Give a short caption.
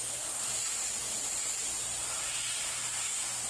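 Airbrush hissing as it sprays paint onto a T-shirt. The hiss swells and eases over and over as the artist works the trigger.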